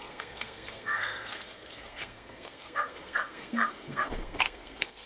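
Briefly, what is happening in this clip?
Soft jhadu broom sweeping a tiled floor in quick, scratchy brush strokes.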